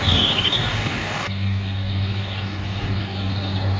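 A shallow rocky stream rushing over stones, with a short bird chirp, for about the first second and a half. Then it cuts off suddenly, leaving quieter birdsong of quick repeated chirps over a steady low hum.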